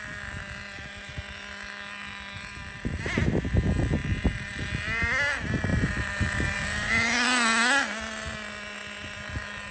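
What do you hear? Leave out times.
Traxxas Nitro Rustler's Pro 15 two-stroke nitro engine idling with a steady buzz and revving up in repeated short bursts as the truck drives, its pitch rising and falling with each blip.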